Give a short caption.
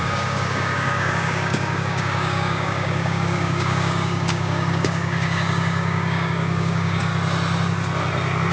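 Small engine of a powered paraglider (paramotor) droning in flight.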